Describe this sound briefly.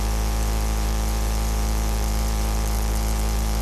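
A steady low hum with a buzz, unchanging in pitch and level throughout.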